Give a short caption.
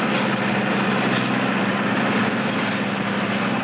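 Tractor engine running under load.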